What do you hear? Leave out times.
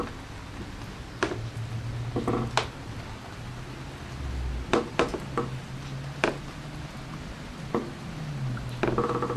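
Footsteps on old wooden boards: irregular knocks and crackles, with several short creaks as the boards flex under weight.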